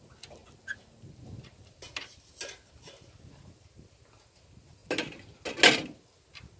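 Scattered small clicks and scrapes of fingers picking the last pin feathers from a scalded, plucked rooster, with two louder rustling scrapes late on.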